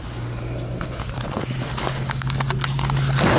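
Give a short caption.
Handling noise from a phone camera being picked up and turned around by hand: scattered clicks and rustles.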